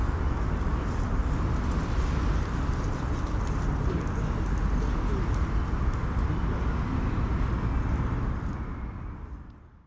Pirita Beach Tallinn, forest movements
recording from the Sonic Surveys of Tallinn workshop, May 2010